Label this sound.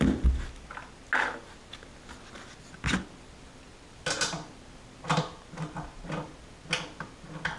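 hand tool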